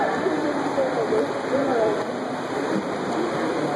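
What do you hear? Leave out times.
Splashing water from freestyle swimmers, heard as a steady wash, with spectators' voices shouting and calling out over it in short bursts.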